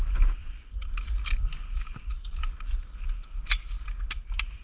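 Airsoft guns firing in the distance: scattered sharp clicks, some in quick little runs, the loudest a little before the four-second mark, over a constant low rumble on the microphone.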